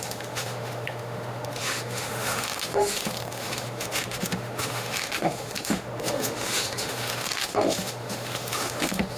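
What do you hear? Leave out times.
Hands kneading and squeezing grainy, seasoned Impossible Burger plant-based mince in a stainless steel bowl, with irregular short crackles and squelches as the mixture is worked between the fingers.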